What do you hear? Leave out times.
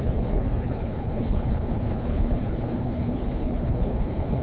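Steady, loud engine and road noise of a moving car.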